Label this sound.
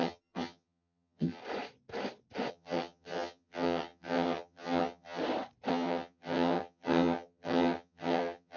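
hair brush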